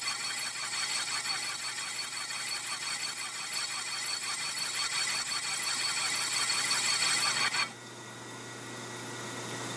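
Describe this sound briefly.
Metal lathe cutting a large steel clutch hub with a single-point tool: a steady, high, ringing metallic whine with a fast flutter.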